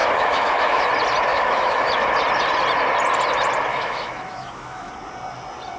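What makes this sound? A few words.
electric train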